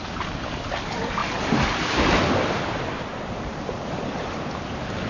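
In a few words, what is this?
ocean waves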